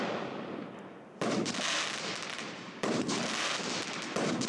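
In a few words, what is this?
firework cake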